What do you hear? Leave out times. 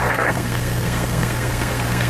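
A car's engine running, heard through an old film's optical soundtrack.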